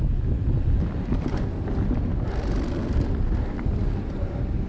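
Wind buffeting the microphone as a Marin San Quentin 3 hardtail mountain bike rides fast down a dirt trail: a steady rumble of wind and tyres on dirt, with scattered clicks and rattles from the bike over the bumps.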